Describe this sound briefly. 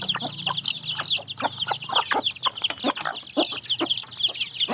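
A brood of kampung chicks, nearly a month old, peeping continuously in a dense chorus of short, high, falling cheeps as they feed.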